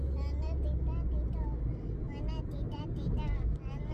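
Steady low rumble of a moving car heard from inside the cabin, with a young girl's soft voice rising and falling over it.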